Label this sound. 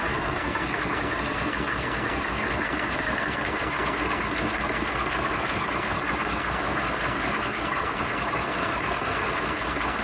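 diesel engine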